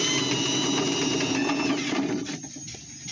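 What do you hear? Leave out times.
Electric drill motor running.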